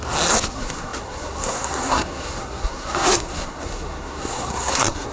Sound effects > Objects / House appliances
OBJZipr-Blue Snowball Microphone, MCU Jeans Nicholas Judy TDC
Jeans zipper zips.
Blue-Snowball, jeans, zipper